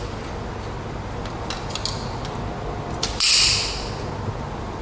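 Handling noise from an aluminium TV antenna frame being lifted: a few light clicks, then one short, loud metallic clatter about three and a half seconds in that fades quickly.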